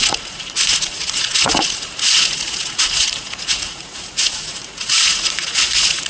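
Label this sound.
footsteps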